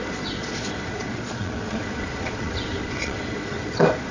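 A silver pair-cased pocket watch being handled, with one sharp knock about four seconds in as the watch is set down on the tabletop.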